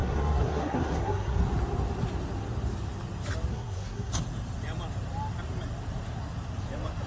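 Steady low rumble of a vehicle engine running, with a sharp click about four seconds in.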